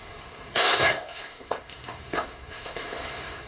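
A single shot from a CO2-powered Umarex Walther PPQ M2 .43-calibre pistol, about a second in. A short metallic ring follows as the ball strikes the tin can. A few light, separate clicks and taps come over the next two seconds.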